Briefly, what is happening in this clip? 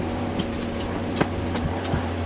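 Scattered light clicks and taps of car body parts being handled and fitted at the front of the car, over a steady low hum.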